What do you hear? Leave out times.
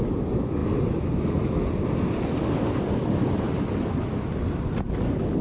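Sea surf washing against the rocks, mixed with wind buffeting the microphone: a loud, steady rush of noise.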